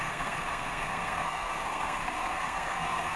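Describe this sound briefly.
Several battery-powered Trackmaster toy trains running on plastic track: the steady whir of their small motors and gears, with a few faint clicks.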